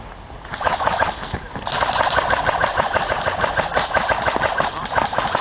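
Airsoft guns firing rapid bursts: a fast run of sharp clicks that starts about half a second in and keeps going, densest from about one and a half seconds in.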